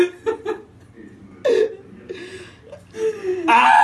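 A person's short, stifled vocal sounds in several brief bursts, with a louder outburst near the end.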